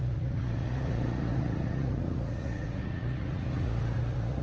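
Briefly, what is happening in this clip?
ATV's single-cylinder four-stroke engine running steadily on the move, with the wind and trail rumble of riding on a dirt track.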